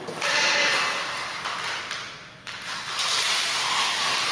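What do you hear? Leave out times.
Stiff green underlayment sheets being handled and slid into place over a concrete floor: rustling and scraping.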